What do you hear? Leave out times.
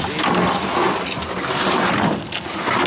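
Snowmobile being pushed across a pickup truck bed and off the tailgate: uneven scraping and sliding, with scattered knocks and clunks.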